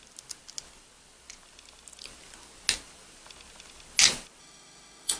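Three sharp little clicks, the second loudest, with a few fainter ticks between: metal tweezer tips tapping and catching on a miniature hard egg cup made from cured gel nail polish while its peel-off lid is lifted.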